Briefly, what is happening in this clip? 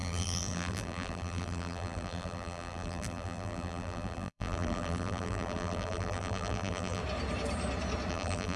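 KiwiRail DL-class diesel-electric locomotive hauling a freight train slowly round a curve: a steady low engine rumble.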